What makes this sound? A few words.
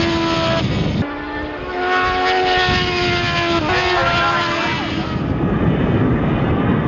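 motorcycle engine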